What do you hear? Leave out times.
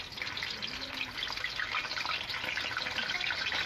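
Hot dogs sizzling in hot oil in an aluminium wok.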